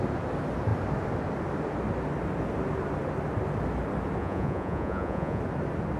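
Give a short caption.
Passenger riverboat under way: a steady low engine hum under the rush of water churned along the hull and in the wake.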